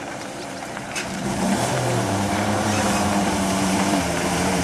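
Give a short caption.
1952 GMC truck's straight-six engine driving the truck along a gravel lane, growing louder as it approaches.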